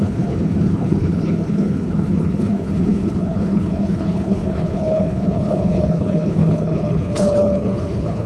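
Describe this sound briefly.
A passenger train running along the tracks, heard from inside the carriage: a steady low rumble with a faint whine that wavers slightly in pitch.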